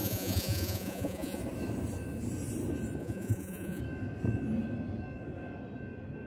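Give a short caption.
A long freight train of double-stack container cars rolling past.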